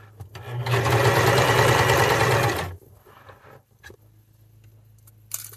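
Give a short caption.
Domestic sewing machine stitching a zigzag seam through knit fabric, in two runs.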